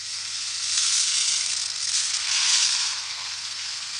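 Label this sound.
hiss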